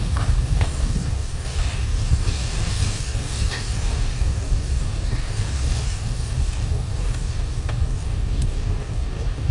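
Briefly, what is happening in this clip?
Diced tomatoes and chopped vegetables sizzling in hot oil in a metal pan over a wood fire, stirred with a spoon that clicks and scrapes against the pan now and then.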